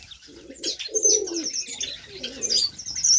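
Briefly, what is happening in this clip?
Many pigeons and doves cooing over one another, the low coos repeating without a break, with small finches chirping high above them.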